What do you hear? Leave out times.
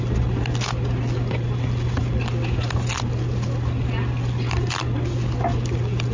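Paper pull-tab tickets being torn open and handled by hand: a dozen or so short, sharp paper snaps at irregular intervals, with rustling in between, over a steady low hum.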